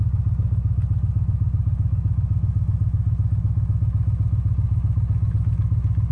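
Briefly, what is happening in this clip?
Motorcycle engine idling steadily and loudly.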